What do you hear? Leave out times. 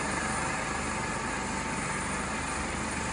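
Air ambulance helicopter running steadily on the ground before takeoff: an even rush of turbine and rotor noise with a constant high whine.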